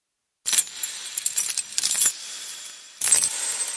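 Bright metallic clinks and chimes: a sharp strike a little under a second in, a flurry of lighter clinks, then louder strikes about two and three seconds in. Each strike leaves a high ringing tone.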